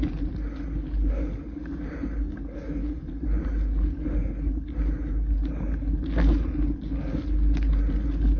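Mountain bike rolling along a gravel forest road: wind rumbling on the microphone, with steady tyre noise and frequent short rattles and clicks from the bike.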